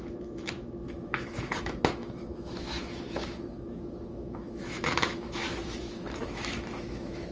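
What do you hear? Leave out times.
Pages of a hardcover picture book being turned by hand: soft paper rustles and light taps.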